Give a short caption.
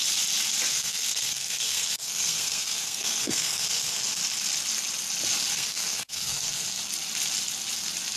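Surmai (kingfish) steaks shallow-frying in hot oil on a flat iron pan.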